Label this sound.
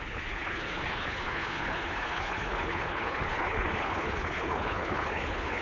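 jet airliner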